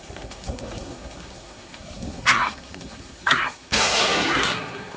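Steady rain with a low rumble, two short knocks about two and a half and three and a half seconds in, then a loud crack of thunder about four seconds in that rumbles on for about a second.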